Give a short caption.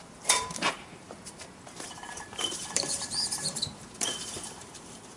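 Shoes striking and scuffing on concrete in scattered short knocks.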